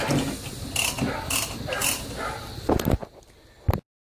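Irregular clicking and scraping of handled metal parts, with two loud knocks about two and a half seconds in, then a sudden drop to silence. A vacuum pump's motor starts running steadily just at the end.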